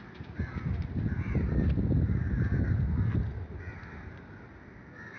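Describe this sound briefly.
Crows cawing repeatedly, in short calls.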